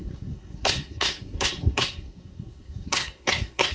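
G&G GTP9 gas blowback airsoft pistol firing eight sharp shots in two quick strings of four, with about a second's pause between the strings.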